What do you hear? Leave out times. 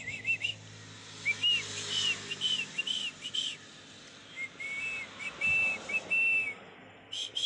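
Short, high whistled notes, each rising and falling, in quick runs of four to six with short pauses between the runs.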